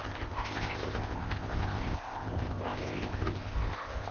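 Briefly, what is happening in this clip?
Water rushing and splashing along the hull of a boat underway, with wind buffeting the microphone and a steady low rumble.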